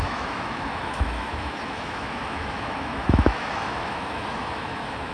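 Steady faint background hiss with a few low bumps on the microphone, the strongest a double bump about three and a half seconds in.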